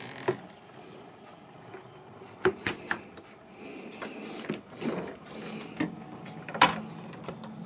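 Doors of a stainless-steel fridge-freezer being opened and shut by hand: sharp latch clicks and door knocks several times, a few seconds apart. A low steady hum comes in about halfway.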